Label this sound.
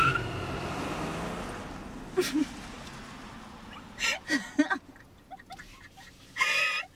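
car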